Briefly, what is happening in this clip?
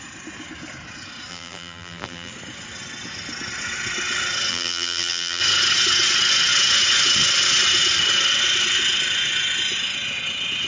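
Belt conveyor's electric drive motor and belt drive running steadily.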